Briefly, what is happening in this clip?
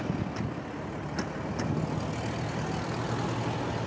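WDP4 diesel locomotive heard from a distance, its engine droning steadily as it hauls a passenger train round a curve.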